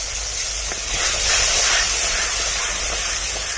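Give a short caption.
Yogurt sizzling and hissing in hot oil with cumin and carom seeds in a clay pot, the sizzle slowly dying down as it is stirred with a wooden spatula.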